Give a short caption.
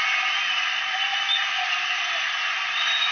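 Several people's voices, distant and indistinct, talking and calling out, with a few louder calls along the way.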